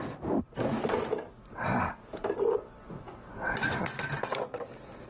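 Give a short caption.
Kitchen drawer being rummaged through: metal utensils clattering and clinking against each other in irregular bursts.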